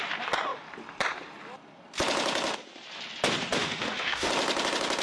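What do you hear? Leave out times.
Machine-gun fire.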